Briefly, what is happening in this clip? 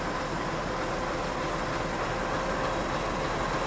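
YDM-4 metre-gauge diesel locomotive running steadily as it moves slowly up to couple onto the train, with brief high wheel squeals now and then.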